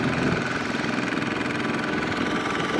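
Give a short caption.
Single-cylinder diesel engines of two-wheel walking tractors, loaded and working through deep mud, chugging without a break.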